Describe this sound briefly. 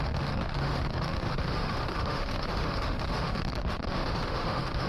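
Motorcycle engine running while riding at road speed, its pitch rising and falling several times as the rider accelerates and eases off. Heavy wind noise on the microphone runs under it.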